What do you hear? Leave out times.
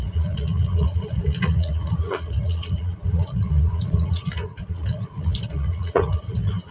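Sliced shallots frying in hot oil in a wok.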